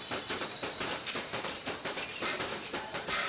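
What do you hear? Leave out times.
Small glass tea tumblers being set down and shuffled rapidly across a counter: a fast, unbroken clatter of glass knocking on the counter and against other glasses.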